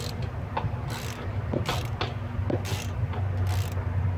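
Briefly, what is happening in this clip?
Socket ratchet clicking in short irregular runs as it backs out a Torx 50 breather-port screw on a hydrostatic transaxle.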